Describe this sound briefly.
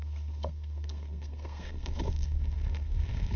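Rattling clicks, knocks and light splashes as a hooked bass is landed and handled in a kayak, over a steady low rumble.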